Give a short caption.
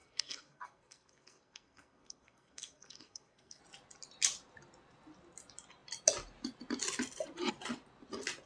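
People chewing and crunching crisp snacks at close range.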